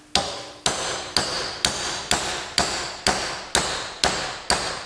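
A hammer striking a screwdriver held against a kingpin bush, eleven sharp metallic blows about two a second, each with a brief steel ring. The blows drive the screwdriver into the bush's split so the bush collapses in on its join for removal.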